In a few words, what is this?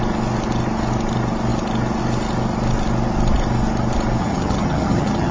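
hum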